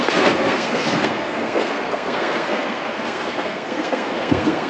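Sea washing against a rocky shore, with wind blowing over the microphone. There are a few faint clicks in the first half-second, and a short low thump about four and a half seconds in.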